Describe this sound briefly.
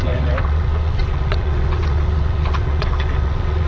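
A heavy diesel tow truck idling with a steady low rumble.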